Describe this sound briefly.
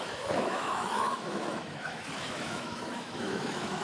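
Radio-controlled monster trucks launching and racing down a concrete track.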